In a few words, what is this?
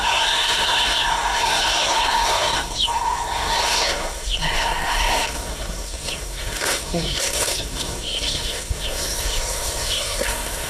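RC car motor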